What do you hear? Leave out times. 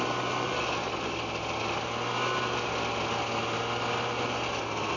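Snowmobile engine running under way, its pitch wavering up and down with the throttle.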